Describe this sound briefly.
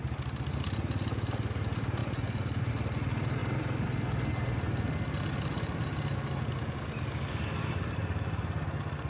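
Busy street traffic: motorbike engines running and passing close by over a steady low hum.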